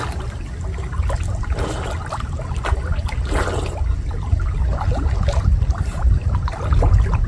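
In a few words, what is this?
water splashing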